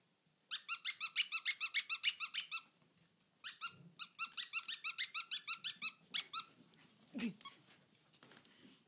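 Rapid high-pitched squeaking from a Pomeranian and a ferret at rough play, in two runs of about two to three seconds each, several squeaks a second. A single short thump follows near the end.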